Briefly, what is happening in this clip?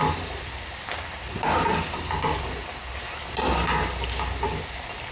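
A wooden spoon scraping and knocking against a small nonstick pan, about six short strokes, as fried cashew nuts are scooped out of hot coconut oil, which sizzles faintly underneath.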